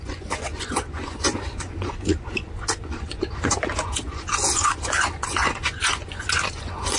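Close-up crunching and chewing of crispy deep-fried pork skin and raw cucumber: a fast, irregular run of crisp cracks and bites, with a louder cluster of crunches about four and a half seconds in.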